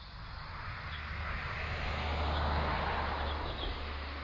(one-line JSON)
{"title": "玉長公路, Fuli Township - Birdsong", "date": "2014-10-09 07:19:00", "description": "Birdsong, Next to the highway, Traffic Sound", "latitude": "23.27", "longitude": "121.36", "altitude": "393", "timezone": "Asia/Taipei"}